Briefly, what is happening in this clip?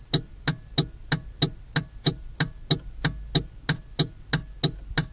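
Car turn-signal indicator ticking inside the cabin, an even run of clicks at a steady pace, over a low steady hum.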